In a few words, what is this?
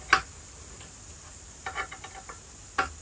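tweezers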